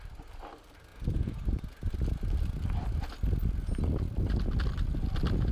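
Rockrider XC50 mountain bike descending a rough dirt trail: tyres rumbling over the ground, with rattles and knocks from the bike. The rumble gets loud about half a second in as the speed picks up.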